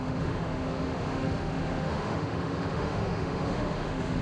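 Miss Budweiser turbine-powered unlimited hydroplane running at speed, heard from on board: a steady engine drone with a few held tones over a rush of wind and water noise.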